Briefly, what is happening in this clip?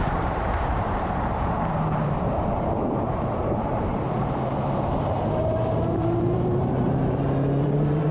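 Car at track speed, heard mostly as steady wind and road noise over its engine.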